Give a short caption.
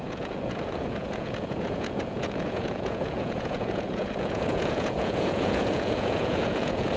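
Motorcycle on the move: wind rushing over the microphone with the engine running underneath.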